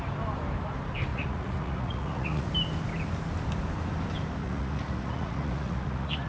Erchong Floodway, New Taipei City - Hot summer
Basketball, Birdsong, Rode NT4+Zoom H4n